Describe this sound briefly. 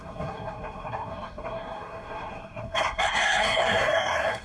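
Flock of chickens clucking.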